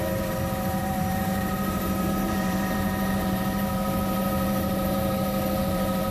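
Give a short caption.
Helicopter in level flight heard from inside the cabin: a loud, steady drone of engine and rotor with several steady whining tones over it.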